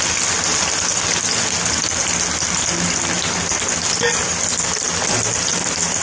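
Kachoris and green chillies sizzling steadily as they deep-fry in hot oil in a kadhai. Two sharp metal clicks about four and five seconds in come from the wire skimmer striking the pan as the kachoris are lifted out.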